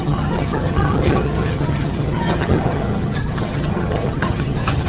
Trader Joe's, Cambridge - Trader Joe's Soundscape
A soundscape recorded using a Sony Digital recorder.